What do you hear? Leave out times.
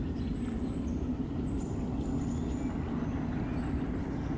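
Steady low rumble of outdoor background noise.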